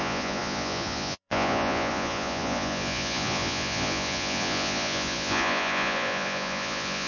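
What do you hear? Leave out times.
Steel pipe mill machinery running: steady loud noise with a strong hiss, a few faint steady hums, and two short knocks.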